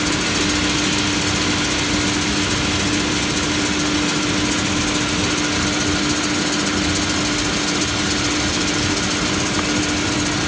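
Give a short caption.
Conveyor-fed wood resaw machine running steadily: a constant motor and saw hum with one steady tone and a hiss over it.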